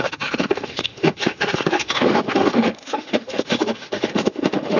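Close, irregular scraping, rubbing and light knocking of hands and parts being worked into an engine bay, with many quick clicks and scrapes in a row.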